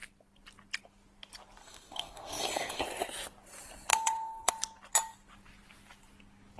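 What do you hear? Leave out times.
Metal spoon clinking and scraping against a glass bowl as it stirs a wet, sticky mix of natto, soy-marinated crab, salmon roe and raw egg yolk.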